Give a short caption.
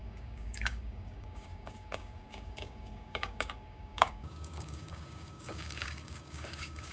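Hands in thin plastic disposable gloves kneading ground meat in a glass bowl: crinkling of the plastic gloves and soft squishing of the meat, with irregular light clicks.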